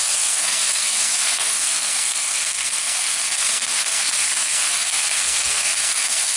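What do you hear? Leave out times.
Cross-cut Korean BBQ beef short ribs sizzling steadily on the nonstick grill plate of an electric hot pot, with an occasional light click.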